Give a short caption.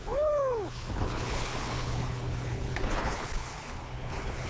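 Motorboat running fast through rough, choppy water: wind buffeting the microphone and rushing spray over the engine's steady low hum, with the hull slamming on waves a few times.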